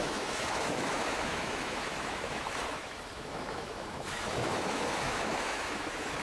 馬祖港, Nangan Township - At the beach
At the beach, Sound of the waves
Zoom H6 +Rode NT4
福建省, Mainland - Taiwan Border, October 2014